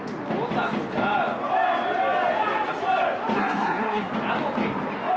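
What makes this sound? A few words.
voices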